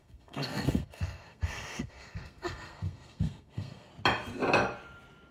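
Dishes knocking and clinking as a plate is taken out and handled: several separate knocks, the loudest cluster about three and a half seconds in, followed by a brief faint ring.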